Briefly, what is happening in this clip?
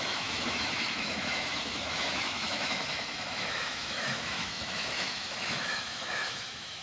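A long freight train of container wagons passing at speed.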